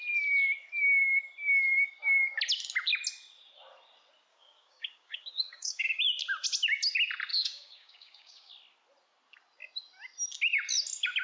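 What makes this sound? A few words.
songbird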